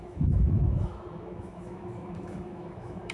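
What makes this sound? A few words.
thump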